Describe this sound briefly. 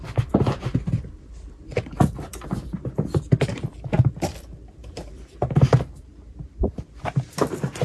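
A tabby cat pouncing and scrabbling on a cotton towel laid over carpet: irregular thumps and paw pats with rustling of the cloth.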